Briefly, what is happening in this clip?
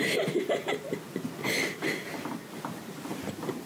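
Soft rustling and scratching of a blanket as a Maltese puppy burrows and shifts about under it.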